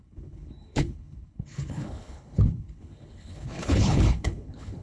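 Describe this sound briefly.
Wooden cabinet-door frame pieces being handled and fitted together. Scattered light clicks and a few sharp wooden knocks.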